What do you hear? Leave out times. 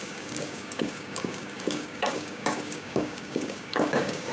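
A wooden spoon stirring and beating thick pounded yam in a stainless steel pot.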